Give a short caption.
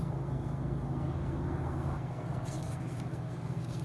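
Steady low hum of room tone with a few faint clicks as the handlebars and stem bolts are handled.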